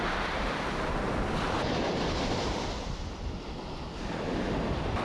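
Small waves washing onto a sandy beach, with wind rumbling on the microphone; the surf dips quieter past the middle.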